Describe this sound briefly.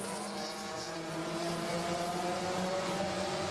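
Several 1600 cc touring race cars running at racing speed, their engine notes overlapping and rising and falling through the gear changes.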